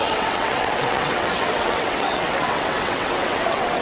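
Steady wash of noise in an indoor swimming pool hall: swimmers splashing through backstroke, blended with the echoing hum and murmur of the natatorium.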